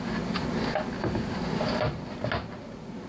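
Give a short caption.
Scattered small clicks and knocks of hand assembly: a Phillips screwdriver working the small screws into the plastic back of a Raven Cruizer II monitor, and hard plastic mount parts being handled and set on a desk. A low steady hum of room noise runs underneath.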